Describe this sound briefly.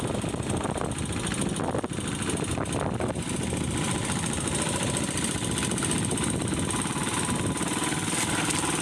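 Small petrol long-tail boat engine running steadily as the boat moves under way, with spray from the propeller wash.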